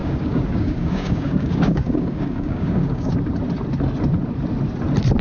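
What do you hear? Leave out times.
Wind buffeting the microphone, with water splashing and rushing along the hull of a small sailboat under way.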